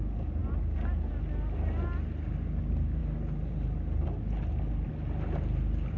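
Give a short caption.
Low, steady rumble of a small motorboat engine running at low speed, with wind on the microphone.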